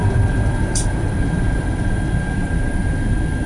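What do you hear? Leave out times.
Alstom Citadis tram running along its track, heard from on board: a steady low rumble.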